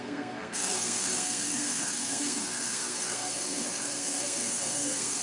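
A steady, loud hiss that starts abruptly about half a second in and holds even.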